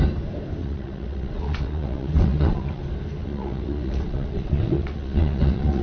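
Inside a commuter train car running on the line: a steady low rumble of the wheels and running gear, with irregular sharp knocks as the wheels cross rail joints, the loudest a little under two and a half seconds in.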